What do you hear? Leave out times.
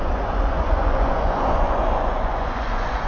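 Jet airliner engines running at takeoff power as the aircraft departs, heard as a steady, even rumble.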